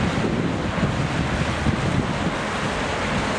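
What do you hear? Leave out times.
Wind buffeting the microphone over the steady hiss of car tyres on a rain-soaked street.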